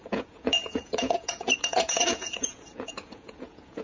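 A couple of short crunches of chewed chalk at the start, then, about a second in, a quick run of clinks and rattles against a drinking glass with a ringing note, lasting about two seconds.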